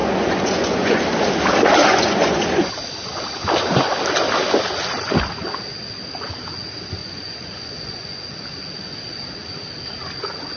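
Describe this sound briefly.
Water in a stream splashing and sloshing.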